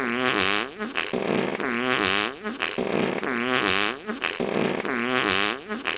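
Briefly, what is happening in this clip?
A recorded fart played in a loop.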